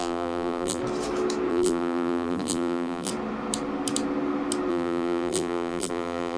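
Computer mouse clicking about a dozen times at uneven intervals while spline points are selected and dragged, over a steady low electrical hum.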